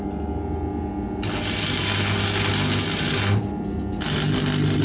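Stick welding arc crackling as tack welds are laid on steel plate: two stretches of about two seconds each, the first starting about one and a half seconds in, with a short break between.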